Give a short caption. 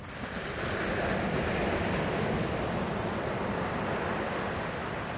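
Ocean surf breaking and washing ashore, with wind buffeting the microphone.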